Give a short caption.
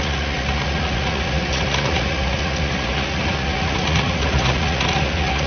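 Inside the cab of a Suzuki Futura pickup on the move.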